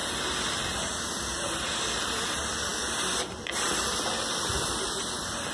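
Steady low hiss of background noise, with a brief dropout and a single click about three and a half seconds in.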